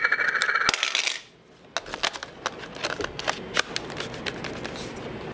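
A short, steady high buzz for about the first second and a half, then a run of small plastic-and-metal clicks and taps as a lens is handled and fitted to a camera body.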